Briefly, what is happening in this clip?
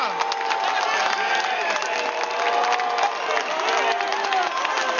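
Baseball crowd cheering a home run, with many voices shouting at once.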